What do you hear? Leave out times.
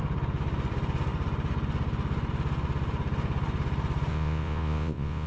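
A steady electric motor whine.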